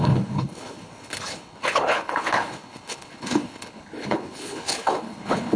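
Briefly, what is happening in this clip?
Handling noises as a coolant heater module is pressed into place on a Mercedes engine.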